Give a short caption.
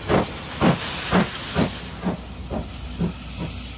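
C11 tank steam locomotive working past: a hiss of steam grows louder.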